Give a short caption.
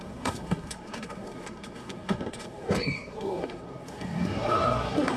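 Sharp knocks and clatter of gear on a fishing boat's deck.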